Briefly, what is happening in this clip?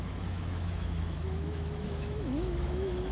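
Street traffic noise: a steady low rumble of road vehicles.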